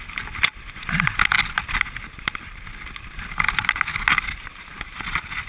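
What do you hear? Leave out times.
Mountain bike running fast down a rocky dirt trail: frequent sharp knocks and rattles of the bike over stones and roots, with tyre noise on loose gravel and bursts of wind on the microphone.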